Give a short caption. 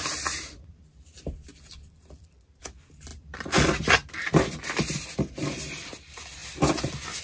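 Rasping strokes of a small metal pulley sleeve being worked by hand against an abrasive.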